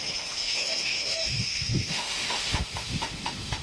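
Hot oil sizzling in an iron kadai; about two seconds in, the sizzle broadens and a wooden spatula stirs and scrapes the pan in quick strokes.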